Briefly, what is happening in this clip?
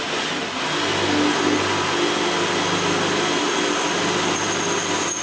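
Cordless drill running steadily under load as it bores a hole through the steel electrics tray welded into a motorcycle frame's rear hoop.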